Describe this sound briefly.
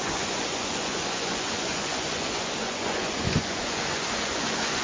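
Waterfall pouring over rocks: a steady rush of falling water.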